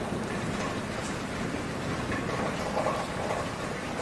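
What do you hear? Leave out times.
Heavy rain pouring steadily.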